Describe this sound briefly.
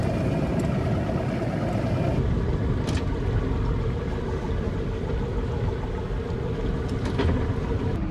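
Boat engine running steadily at slow cruising speed, a low rumble with a steady hum and a few short clicks.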